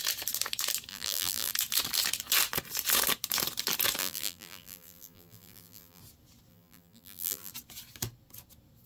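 Foil wrapper of a Magic: The Gathering collector booster pack torn open and crinkled by hand while the cards are pulled out, for about the first four and a half seconds. Then it goes quiet apart from two soft taps near the end.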